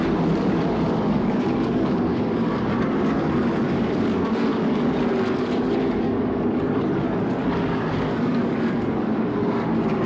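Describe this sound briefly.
NASCAR Xfinity Series stock cars' V8 engines running at racing speed, many engine notes overlapping, the pitch sweeping up and down as cars pass.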